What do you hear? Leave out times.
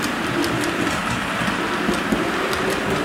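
H0-scale model train, an ÖBB Taurus electric locomotive with a rake of intercity coaches, running along the layout track. It makes a steady rumble of wheels and motor.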